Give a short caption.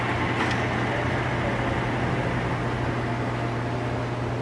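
Sharp 21 x 120 engine lathe running under power, its geared headstock and drive giving a steady mechanical hum.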